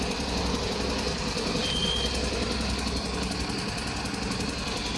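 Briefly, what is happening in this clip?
Modenas Elegan 200 scooter engine idling steadily.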